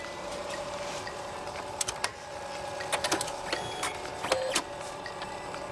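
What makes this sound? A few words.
printer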